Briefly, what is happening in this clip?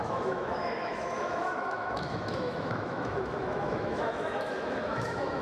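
Futsal ball being kicked and bouncing on a wooden gym floor, sharp knocks again and again, under a steady din of shouting voices that echo in a large sports hall.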